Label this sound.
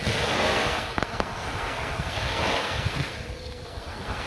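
waves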